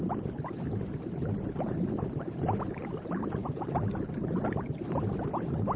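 Bubbling underwater: a stream of small bubbles, heard as many short rising blips, over a steady low rush of water.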